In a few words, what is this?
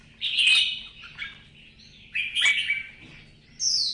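bulbul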